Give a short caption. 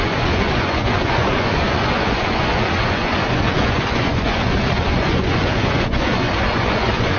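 Ultralight trike's engine and pusher propeller running steadily in cruise flight, mixed with wind rushing over the wing-mounted microphone.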